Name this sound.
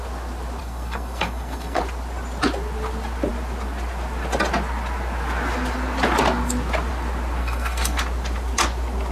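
ratchet wrench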